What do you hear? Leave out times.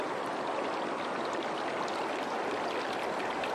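Shallow, fast mountain stream running over stones and rocky riffles.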